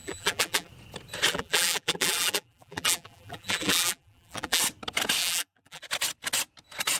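Craftsman cordless impact wrench run in many short bursts, spinning tapered lug nuts onto a tractor wheel's studs and snugging them, with brief gaps as the socket is moved from nut to nut.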